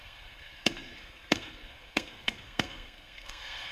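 Five sharp, echoing bangs in the two-slow, three-quick beat of the familiar arena clap, over the steady din of a hockey crowd, which swells slightly near the end.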